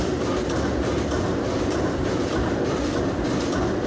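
Ronaldson & Tippett stationary engine running steadily, a loud, even, rhythmic mechanical clatter.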